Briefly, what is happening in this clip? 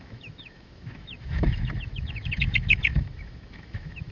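Young Light Sussex chicks peeping.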